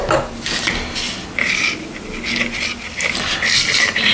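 A plastic N scale model railway turnout and its thin wires being handled and slid on cardboard: a couple of light clicks, then several scraping, rubbing rustles.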